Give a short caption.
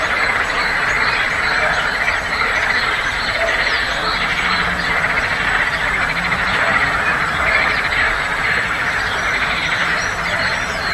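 A dense, steady chorus of many small animals calling at once, countless short overlapping notes, with a few louder calls standing out now and then.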